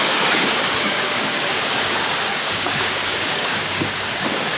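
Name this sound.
waves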